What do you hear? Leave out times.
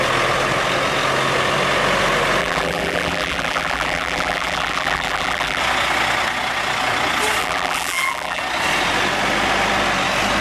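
Semi truck's Caterpillar C12 inline-six diesel engine idling steadily.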